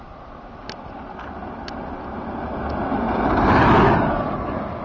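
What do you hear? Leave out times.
Electric-converted 1947 Cushman scooter with a 48-volt hub motor passing close by.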